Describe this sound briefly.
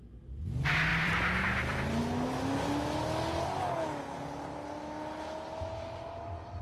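A car pulls away hard with wheelspin.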